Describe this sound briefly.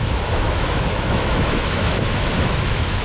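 Rough Atlantic surf breaking and washing over a rocky shore, a steady, unbroken roar of white water, with wind buffeting the microphone and adding a low rumble.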